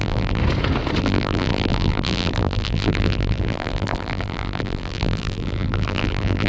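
Mountain bike riding a dirt trail strewn with dry leaves: tyres on dirt and leaves and the bike rattling with many quick clicks and knocks over bumps, over a steady rumble of wind on the microphone.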